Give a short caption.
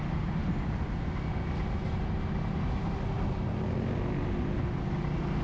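Motorcycle engine running steadily under wind and road noise while riding.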